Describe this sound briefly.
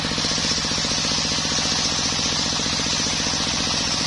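Homemade circular sawmill running, its big circular blade spinning and sawing teak logs.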